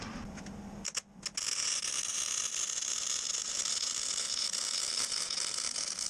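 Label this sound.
welder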